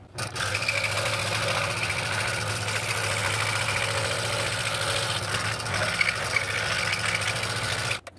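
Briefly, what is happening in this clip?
Scroll saw running with a No. 5 blade, cutting through a taped stack of mahogany, black limba and ash. It makes a steady buzz that breaks off briefly a few times.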